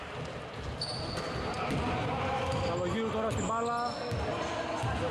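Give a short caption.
Basketball bouncing on a hardwood gym floor, dribbled repeatedly, with players' voices on court and short high squeaks from shoes on the floor.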